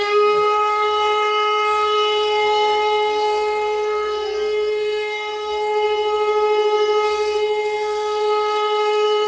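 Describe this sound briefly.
E57 electromechanical civil defence sirens sounding in a siren test.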